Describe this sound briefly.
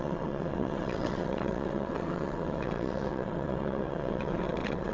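Boat engine running.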